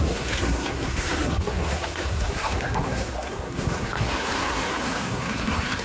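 Wind buffeting the microphone over small waves lapping in the shallows, with faint voices in the background and one sharp click a little past three and a half seconds in.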